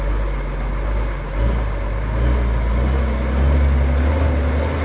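Heavy diesel dump truck engine running under load, a deep, steady drone that starts abruptly and grows somewhat louder, with a slight rise in pitch midway.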